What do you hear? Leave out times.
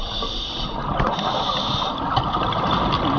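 Scuba regulator breathing underwater.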